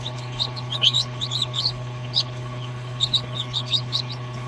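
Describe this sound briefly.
Newly hatched chicks peeping inside an incubator.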